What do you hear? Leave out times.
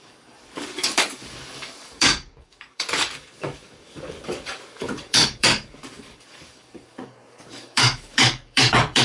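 Hand hammers striking wooden studs and floorboards during demolition.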